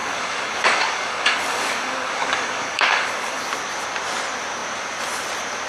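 Sharp cracks of bamboo stems snapping as an elephant feeds: two loud snaps about two seconds apart, with a couple of fainter ones between them. A steady high insect drone runs underneath.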